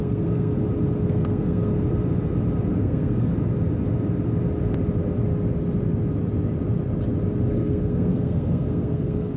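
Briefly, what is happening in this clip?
Steady cabin noise of a jet airliner in descent: the engines and rushing air make a constant drone with a steady hum tone running through it.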